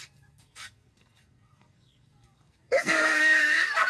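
A person screaming loudly, starting suddenly about three seconds in and breaking into pulses near the end, after a quiet stretch with two brief scuffs.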